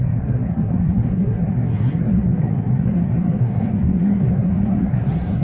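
A steady low engine hum with a few faint brief hisses over it.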